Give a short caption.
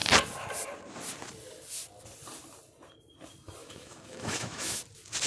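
Rustling and knocking of a phone being handled and moved about.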